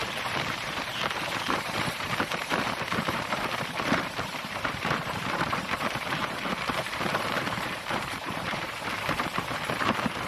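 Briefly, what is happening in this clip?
Passenger train running, heard from inside the coach.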